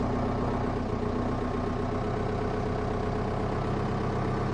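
A motor vehicle's engine idling steadily.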